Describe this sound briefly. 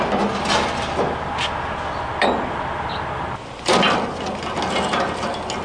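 Handling clatter as a metal pot-support ring is set down on a fire-brick rocket stove and dry twigs are handled beside it: scattered sharp knocks and clicks.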